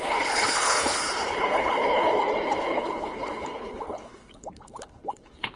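A loud breathy hiss, like a forceful exhale, lasting about four seconds, then a quieter run of short clicks and brief rising chirps.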